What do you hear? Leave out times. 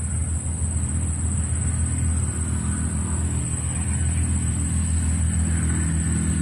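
Steady high-pitched insect trilling over the low hum of a motor engine that swells and fades.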